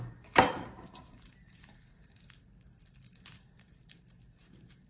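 Flat of a chef's knife blade smacked down with the palm onto garlic cloves on a wooden chopping board, cracking them to loosen the skins: sharp knocks at the start and about half a second in. Then faint, scattered crinkling and tearing as the papery garlic skins are peeled off by hand.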